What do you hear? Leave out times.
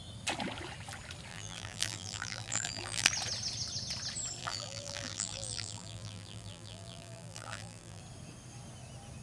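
Birds chirping in rapid high trills.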